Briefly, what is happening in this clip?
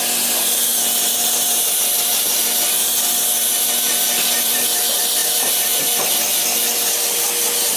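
Electric angle grinder with a sanding disc, running steadily and sanding a wooden chair frame: a steady motor whine under the hiss of the abrasive on the wood.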